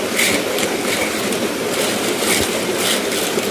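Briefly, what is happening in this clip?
Sharp clicks and knocks over a steady rushing noise.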